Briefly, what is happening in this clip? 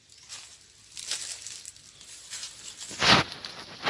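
Dry banana leaves rustling and crackling as someone moves through the plants, in irregular bursts.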